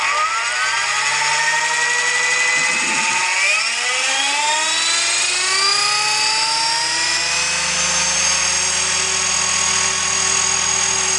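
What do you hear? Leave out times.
Align T-Rex 500 electric RC helicopter spooling up.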